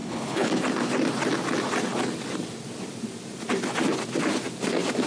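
Soft quick patter and scratching on carpet in two spells, about half a second in and again near the end, from a pet prairie dog and a hand play-fighting at the carpet's edge.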